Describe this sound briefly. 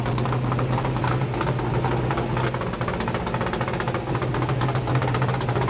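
Race trophy truck's engine running at a loud, uneven idle with a rapid rough pulse.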